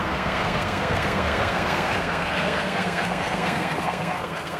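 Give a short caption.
Class 86 steam tank locomotive with a short freight train of a tank wagon and an open wagon rolling past on the rails.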